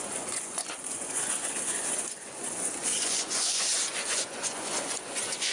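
Paracord being wrapped and pulled tight around a wooden ridge pole and tree trunk in a square lashing: rustling, scraping handling sounds with small clicks, busier and louder in the second half.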